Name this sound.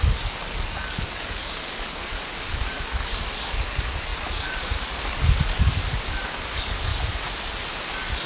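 rain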